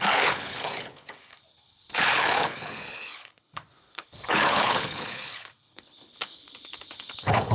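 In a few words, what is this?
power tool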